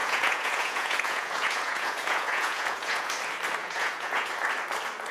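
Audience applauding, a steady patter of many hands clapping that begins to taper off near the end.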